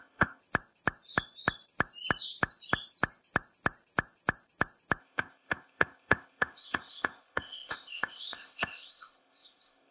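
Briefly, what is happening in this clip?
Birds chirping.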